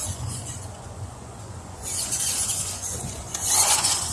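WPL RC rock crawler driving over gravel: pebbles crunching and rubbing under the tyres with the faint whir of its small electric drivetrain. It is quieter at first and grows louder after about two seconds.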